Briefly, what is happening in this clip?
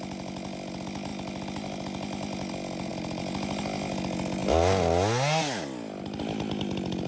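Stihl chainsaw cutting into a large tree trunk, most likely the back cut behind the face notch. It idles between five bursts of full throttle, and its pitch sags and recovers under load within each burst.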